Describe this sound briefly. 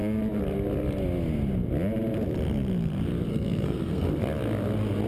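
Motocross bike engine at race pace, close up from the rider's helmet, revving up and dropping back again and again as the rider accelerates and shifts through the corners.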